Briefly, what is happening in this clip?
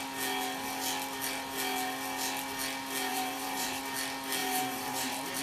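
Wooden-clog copy lathe running, a steady machine hum with a fast chatter of its cutters shaving a wooden clog blank, copying the outside shape of the clog from a pattern.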